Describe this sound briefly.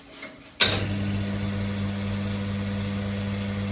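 Wega Atlas two-group espresso machine's pump running.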